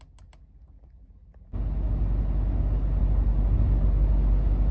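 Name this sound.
truck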